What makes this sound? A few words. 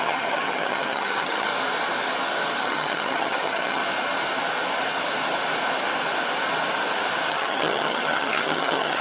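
hot air gun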